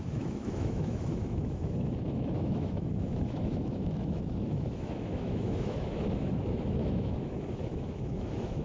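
Strong wind buffeting the microphone on a sailing yacht at sea, a steady low rumble, with the rush of waves beneath it.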